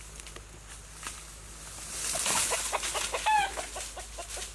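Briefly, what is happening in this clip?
A rooster clucking rapidly in a loud burst.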